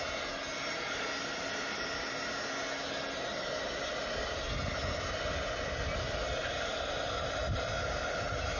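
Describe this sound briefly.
Darice embossing heat tool running steadily, its fan blowing hot air onto tulle flower petals to melt them.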